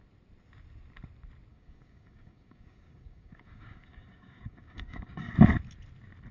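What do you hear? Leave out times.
Gusty wind rumbling on an action camera's microphone on the lake bank.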